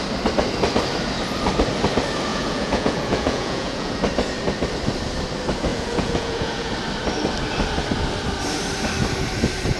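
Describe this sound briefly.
JR 185 series electric express train pulling into the platform, its wheels clacking over the rail joints as it rolls in and slows.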